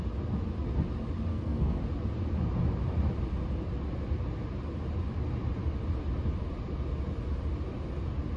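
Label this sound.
train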